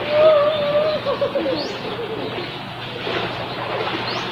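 A young child's long, drawn-out wordless call that rises, holds one pitch, wavers and fades about one and a half seconds in, followed by faint hiss.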